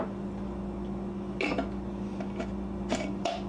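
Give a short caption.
Kitchen handling of a glass salsa jar and a metal measuring cup: a few scattered clinks and knocks.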